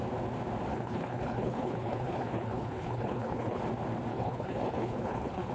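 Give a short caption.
Paint booth air system running: a steady drone of rushing air with a constant low hum, unchanging throughout.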